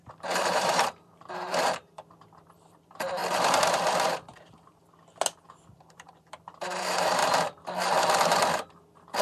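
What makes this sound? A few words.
sewing machine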